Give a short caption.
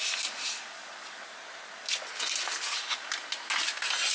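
Foil-laminate MRE retort pouch being torn open and pulled apart by hand: sharp crinkling and crackling in two spells.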